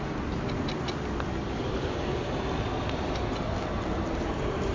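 Steady outdoor background noise with a few faint clicks.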